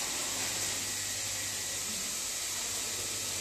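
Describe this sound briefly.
Steady background noise of a garment workshop floor: an even low hum with hiss and no rhythmic stitching.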